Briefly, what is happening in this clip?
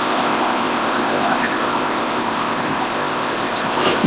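Mountain river water flowing in a steady, even rush.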